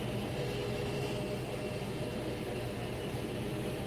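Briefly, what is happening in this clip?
A gas furnace's draft inducer motor starts up and runs with a steady whooshing hum as the furnace makes its third ignition attempt.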